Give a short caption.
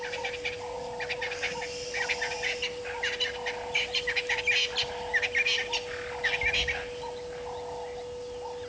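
Wild birds chirping and calling.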